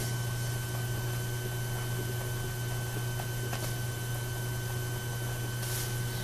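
Steady low electrical hum with a fainter thin high tone above it, and a couple of faint light ticks about four and six seconds in.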